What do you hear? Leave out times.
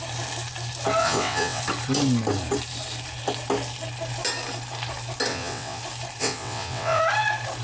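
A fork stirring corned beef and onions in a stainless steel saucepan, sizzling over the heat, with repeated sharp clicks of the fork against the pan.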